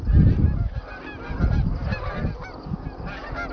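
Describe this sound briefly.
A large flock of Canada geese honking overhead and around the decoys, many calls overlapping without a break, with low rumble on the microphone at times.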